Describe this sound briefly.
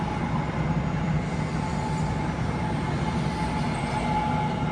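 DART Kinki Sharyo light rail vehicle passing at close range: a steady rumble of wheels on rail, with a steady high whine held through most of the pass.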